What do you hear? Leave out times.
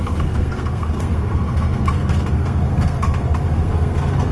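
Volvo B7TL double-decker bus running on the road, heard from inside on the upper deck: the steady drone of its six-cylinder diesel engine and drivetrain, with frequent rattles from the body and fittings.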